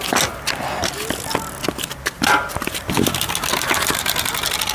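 A card fixed to a bicycle flapping against the turning spokes as the bike is ridden off, to make a motorbike-like sound. It gives a fast clatter of clicks that starts about three seconds in and speeds up as the wheel gains speed, after a few knocks from the bike being handled.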